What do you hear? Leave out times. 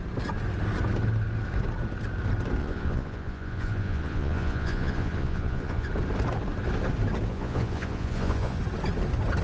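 Off-road vehicle's engine running steadily as it fords a stream, with water splashing against the windscreen and body, heard from inside the cabin. Scattered knocks come through as it rolls over the rocky bed.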